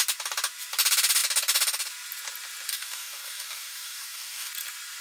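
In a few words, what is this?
hammer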